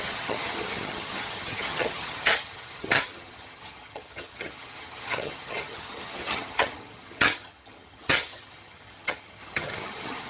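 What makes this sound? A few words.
hammer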